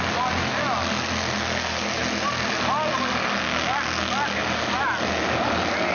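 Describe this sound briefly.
A pack of Bandolero race cars with small single-cylinder Briggs & Stratton engines running flat out around a short oval, a steady loud buzz with short rises and falls in pitch as cars pass and lift for the turns.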